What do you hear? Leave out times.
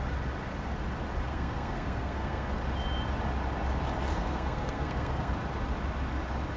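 Road traffic.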